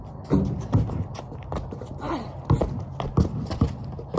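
Basketball bouncing on a concrete driveway: one loud bounce about a second in, then a run of sharp dribble bounces about two a second near the end, with footsteps scuffing on the concrete.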